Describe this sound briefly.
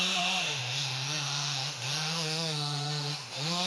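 Ported Husqvarna 395XP chainsaw with a 36-inch bar cutting into a big tree trunk, its engine pitch dipping and recovering under load.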